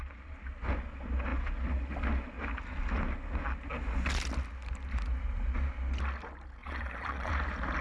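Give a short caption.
Water rushing and splashing around the nose of a stand-up paddleboard and its paddle as it rides small waves, with a steady low wind rumble on the board-mounted camera's microphone.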